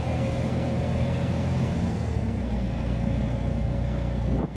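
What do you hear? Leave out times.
CNG auto-rickshaw engine running steadily, heard from the passenger seat with road and wind noise.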